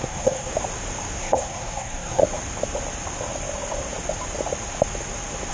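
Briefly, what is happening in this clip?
Muffled underwater ambience picked up by a submerged camera, with scattered sharp clicks and pops.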